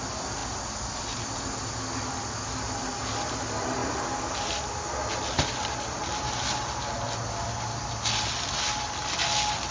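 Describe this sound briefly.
Paper gift bag and tissue paper rustling as a gift is untied and lifted out, with two sharp clicks, over a steady faint high-pitched background drone.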